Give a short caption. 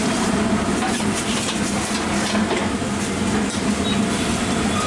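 Large aluminium idli steamer open and venting steam: a steady rushing noise with a low hum under it. Scattered light metallic clicks come as the idli racks inside are handled.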